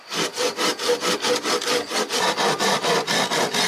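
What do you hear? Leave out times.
Power drill working wood in short bursts, its pitch falling as the bit or screw bites.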